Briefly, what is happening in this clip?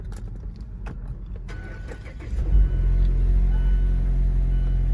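A few knocks and clicks as the car door is opened and someone gets in.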